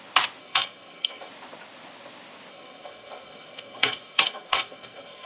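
Sharp clicks in two groups of three, about a third of a second apart within each group. The first group is near the start and the second about three and a half seconds in.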